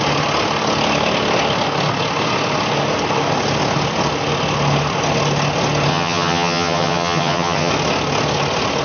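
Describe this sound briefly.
Tractor-driven Deleks DK-1800 disc wood chipper running off the PTO, a dense rushing noise of branches being chipped over the tractor engine's steady hum.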